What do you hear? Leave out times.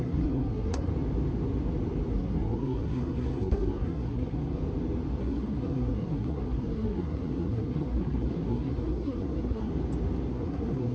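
Steady low rumble of cabin noise inside an Airbus A321 airliner, from its engines and airflow, with a few faint ticks.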